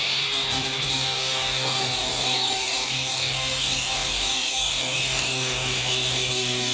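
Cordless angle grinder with a sanding disc running steadily against the plastic hull of a kayak, sanding around a split that has been patched with fibreglass to key the surface before re-glassing.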